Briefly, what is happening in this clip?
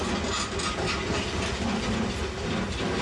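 Loaded scrap box wagons rolling past, steel wheels clattering rapidly over rail joints and pointwork, fading steadily as the train draws away.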